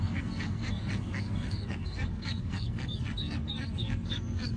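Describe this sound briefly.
Mallard ducklings peeping.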